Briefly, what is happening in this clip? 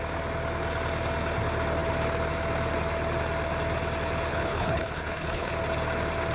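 Farm tractor engine running steadily while it drives a towed pumpkin seed extraction machine, with a steady whine over the engine noise.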